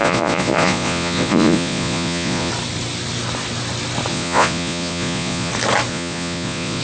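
Thin plastic 2-liter soda bottle crackling as it is squeezed rapidly by hand, about six crinkles a second, pumping the smoke out and fresh air in. The crinkling stops about a second in, and a few single crackles follow, about one and a half, four and a half and six seconds in.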